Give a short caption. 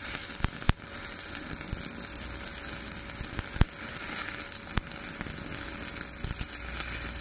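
Stick-welding (SMAW) arc from an E6013 electrode, 2.6 mm at 80 amps, running steadily as a bead is laid on a practice plate.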